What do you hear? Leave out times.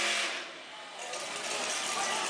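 Bounty Hunter monster truck's supercharged V8 engine revving hard under throttle as the truck drives.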